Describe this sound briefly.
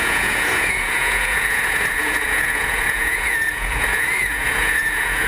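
Dirt-track race car engine at high revs, heard from inside the cockpit.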